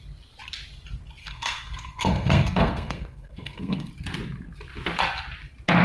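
Cordless drill bodies being handled and set down on a tabletop: a string of irregular knocks and clatters, with the loudest knock about five and a half seconds in.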